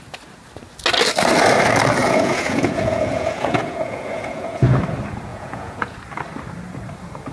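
Skateboard on asphalt: two sharp clacks about a second in, then the wheels rolling with a steady hum that fades over a few seconds. Another knock comes a little after four and a half seconds in.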